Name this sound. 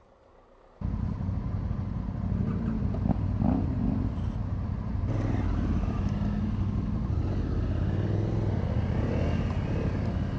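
vehicle engine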